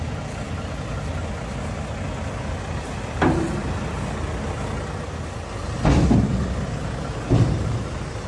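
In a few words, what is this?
dump truck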